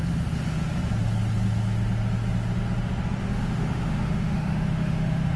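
LBZ Duramax 6.6 L turbodiesel V8 pulling steadily under light acceleration, heard from inside the truck's cab.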